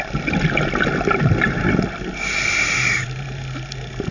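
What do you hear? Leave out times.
Scuba diver breathing through a regulator underwater.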